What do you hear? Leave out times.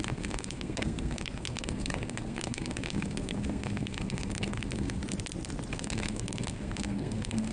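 Wood fire in a fireplace crackling, with frequent irregular sharp pops and snaps over a low, steady hum.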